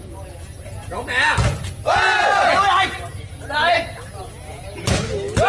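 A volleyball hit twice by hand during a rally, two sharp smacks about three and a half seconds apart. Voices shout between and after the hits.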